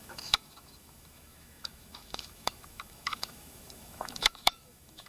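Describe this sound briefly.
Handling noise from a handheld camera being moved: irregular sharp clicks and taps on the camera body.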